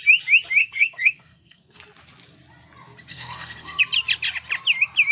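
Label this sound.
leafbird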